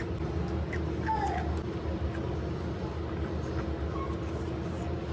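Mukbang eating sounds: scattered wet mouth clicks and chewing as rice is eaten by hand from a banana leaf, over a faint steady hum. A short, high, falling chirp-like call sounds once about a second in.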